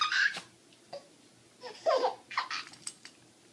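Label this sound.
baby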